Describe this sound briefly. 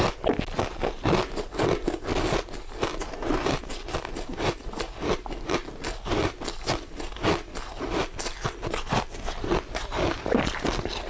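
Close-up crunching and crackling of soft, frost-coated ice being bitten and chewed, a dense run of crisp crunches.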